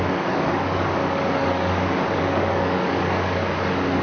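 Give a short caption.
Hitachi Zaxis 470 excavator's Isuzu six-cylinder diesel engine running steadily with a low, even hum while the arm and grab work.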